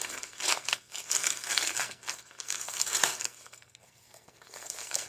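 Plastic poly mailer bag crinkling and crackling in irregular bursts as hands work it open, with a short lull about four seconds in.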